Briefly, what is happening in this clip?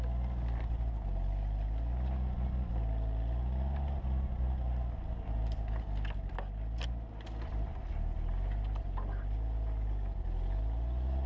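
Off-road vehicle's engine running hard and rising and falling in pitch as it drives through snow.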